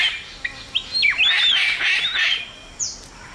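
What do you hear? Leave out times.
Palm cockatoos calling.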